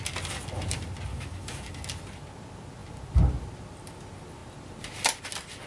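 Soldering a PL-259 coax connector with a soldering gun: scattered clicks and light crackling over a faint low hum that fades out about two seconds in, a dull thump in the middle, and a quick cluster of sharp clicks about five seconds in.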